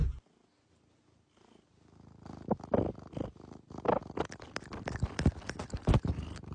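A single heavy thump at the very start, then after a short pause a cat purring loudly right against the microphone in uneven pulses, from about two seconds in.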